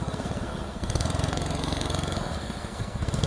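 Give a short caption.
Small engine of a jet-drive canoe running under way.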